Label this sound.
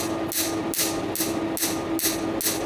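tattoo-removal laser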